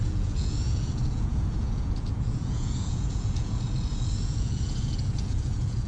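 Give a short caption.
Small electric motor and gears of a Tamiya Dual Rider RC trike whining in repeated bursts, the pitch rising and falling as it speeds up and slows around the course. Under it is a loud, steady low rumble.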